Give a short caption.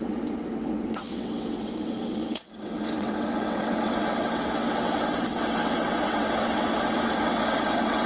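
DC TIG welding arc running steadily with a hiss on a taper bearing's steel outer race, melting the race's base metal without filler rod so it shrinks free of the bore.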